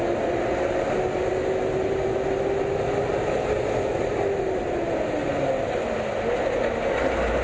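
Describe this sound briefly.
Ashok Leyland 2516 truck's diesel engine, heard from inside the cab, pulling away and accelerating through the gears.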